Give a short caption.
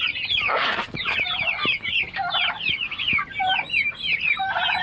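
Young turkey poults and chicks peeping constantly in high, rapid chirps.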